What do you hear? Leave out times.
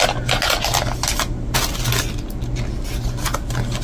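Paper and plastic packaging crinkling and crackling as scrapbook sticker sheets and vellum bags are handled.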